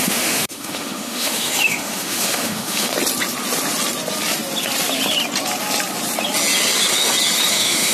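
Rustling of grass and leafy brush underfoot, with faint bird calls.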